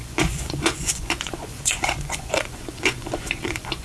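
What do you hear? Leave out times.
Close-miked eating of a ruby chocolate-coated ice cream bar: the thin chocolate shell cracks and crunches under bites, with chewing in between.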